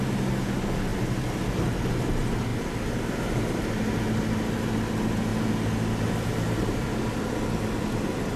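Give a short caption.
A road vehicle's engine running steadily with road noise, heard from inside the cabin while driving.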